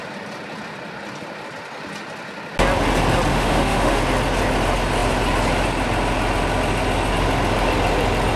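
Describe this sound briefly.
Big diesel farm tractor engine idling steadily.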